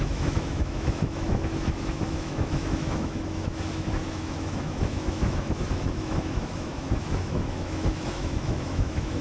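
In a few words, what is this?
boat engine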